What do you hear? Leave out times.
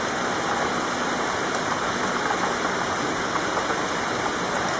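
Steady rainfall: an even hiss of rain with scattered louder individual drop hits.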